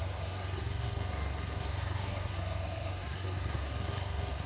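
Steady low mechanical hum with a few constant tones above it, like a motor running in the background.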